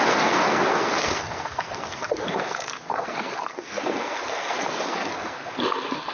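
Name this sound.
waves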